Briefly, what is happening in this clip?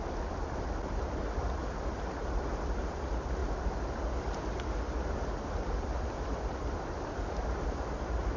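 Waterfall: a steady, loud rush of falling water over a deep low rumble.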